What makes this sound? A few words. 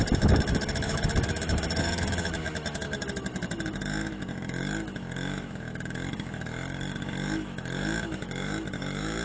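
moped engine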